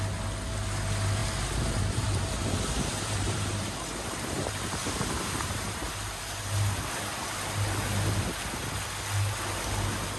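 Catamaran under way: water rushing past the hulls and wind buffeting the microphone in uneven gusts, over a low hum.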